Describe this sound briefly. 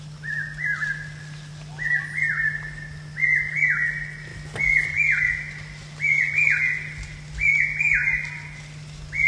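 Common hawk-cuckoo (brainfever bird) calling: a series of shrill whistled phrases of two or three notes each.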